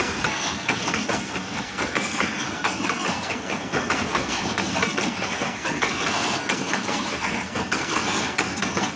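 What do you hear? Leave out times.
A diesel-hauled passenger train passing close by.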